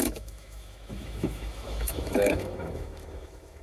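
Low steady road rumble inside a moving car's cabin. A short pitched sound comes near the start, then a click and a louder short pitched sound about two and a half seconds in.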